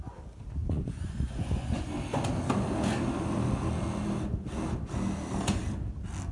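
A Milwaukee M18 cordless power tool drives a screw into corrugated metal roofing sheet. The motor spins up about half a second in with a rising whine, then runs for about five seconds with a few sharp clicks.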